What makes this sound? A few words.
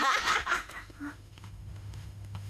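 laughter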